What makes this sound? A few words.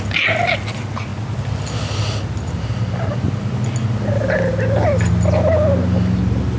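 puppy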